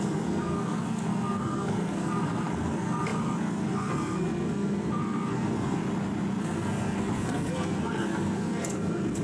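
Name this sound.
heavy equipment engine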